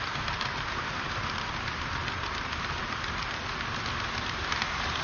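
HO-scale model trains rolling past close by on plastic roadbed track: a steady rushing rattle of wheels on rails, with light clicks over the rail joints.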